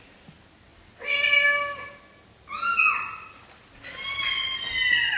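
A cat meowing three times: a short call about a second in, another about two and a half seconds in that bends down in pitch, and a longer drawn-out one near the end that falls away.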